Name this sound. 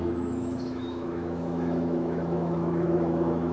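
engine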